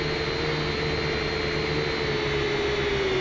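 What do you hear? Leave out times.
Syma X5C quadcopter's small brushed motors and propellers whining loudly and steadily, heard close up through its own onboard camera.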